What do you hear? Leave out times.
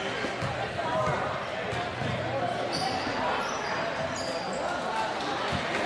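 Basketball dribbling on a hardwood gym floor during live play, in a reverberant gym, with scattered voices of players and spectators calling out.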